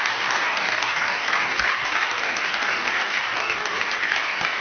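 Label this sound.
applause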